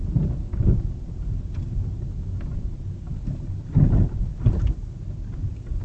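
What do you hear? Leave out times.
A car driving over a rough street, heard from inside the cabin: a steady low rumble of tyres and suspension with irregular knocks and rattles.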